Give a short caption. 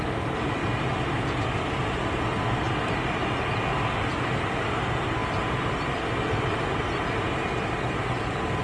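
Four turboprop engines of a P-3C Orion running steadily on the ground: a continuous low drone with a steady high whine over it.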